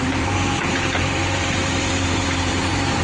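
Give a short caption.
JCB 3DX Eco backhoe loader's diesel engine running under load while the backhoe arm digs, with a few sharp clanks.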